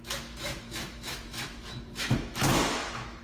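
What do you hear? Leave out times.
Cordless drill/driver driving screws into a wooden door jamb in short bursts.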